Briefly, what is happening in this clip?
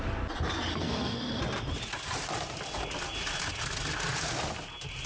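Handling noise of a plastic wheelie bin being opened and loose plastic strapping tipped into it from a bucket: rustling and clatter.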